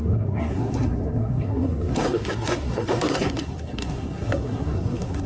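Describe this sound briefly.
Steady low rumble.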